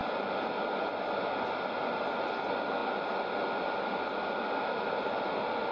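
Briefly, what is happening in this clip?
Sony ICF-2001D receiver in AM mode on 11835 kHz giving out steady shortwave static and hiss, with a thin steady whistle running through it. No programme audio comes through the noise.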